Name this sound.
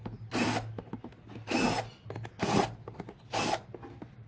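cordless drill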